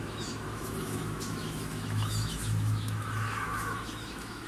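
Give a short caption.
Small birds chirping over and over, above the low steady drone of a distant helicopter.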